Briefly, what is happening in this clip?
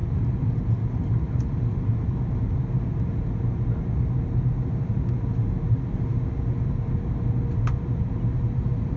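Steady cabin noise inside an Airbus A340-600 airliner on approach: an even low rumble of engines and airflow.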